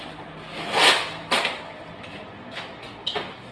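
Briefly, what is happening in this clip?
Wallpaper being peeled and torn off a wall: a series of short, rasping rips and scrapes at irregular intervals.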